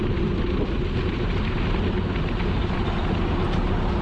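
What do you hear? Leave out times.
Steady wind noise on an action camera's microphone while cycling, mixed with bicycle tyres rolling and crunching over a dirt-and-gravel path.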